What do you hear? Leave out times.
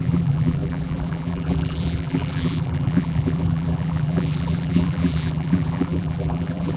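Locomotive-hauled Chiltern Railways coaches rolling slowly out past the platform.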